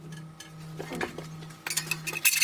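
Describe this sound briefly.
Hand file rasping across the teeth of a circular saw blade, sharpening them in runs of quick strokes with short breaks.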